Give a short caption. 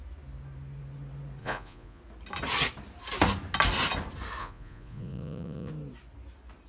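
Tabby cat giving a defensive warning: a low, drawn-out growl.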